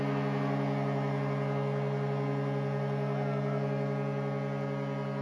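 Arena horn sounding for the home team's win: one loud, steady, multi-tone horn blast held for several seconds over crowd noise, cutting off near the end.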